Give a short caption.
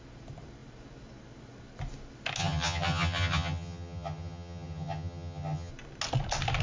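Typing on a computer keyboard.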